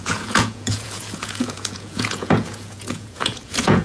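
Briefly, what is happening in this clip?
Hands pressing, squishing and stretching slime.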